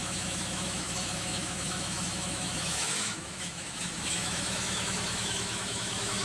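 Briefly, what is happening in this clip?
A 1930 Ford Model A four-cylinder flathead engine, mounted on a bare chassis, idling just after a cold start.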